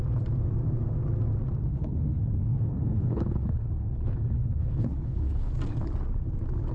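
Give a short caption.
Motorcycle engine running steadily at trail-riding pace, a constant low drone with no pauses, with some wind on the microphone.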